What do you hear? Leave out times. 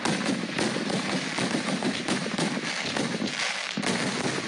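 Fireworks finale barrage: aerial shells launching and bursting in quick succession, a dense run of bangs and crackle.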